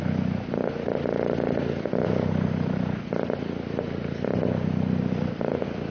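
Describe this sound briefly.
Domestic cat purring steadily.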